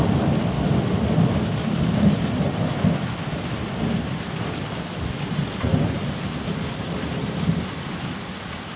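Distant thunder: a long low rolling rumble, loudest at the start, with a few smaller swells as it slowly dies away.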